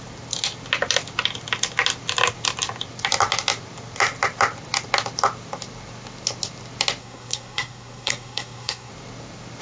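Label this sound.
pouring liquid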